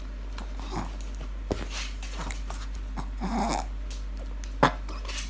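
Shih tzu making short, scattered vocal sounds as it reaches up for a piece of bread and takes it in its mouth. A few sharp clicks come through, the loudest about four and a half seconds in.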